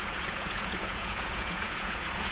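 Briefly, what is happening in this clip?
Steady rush of water flowing out of a drainage pipe outlet into a canal.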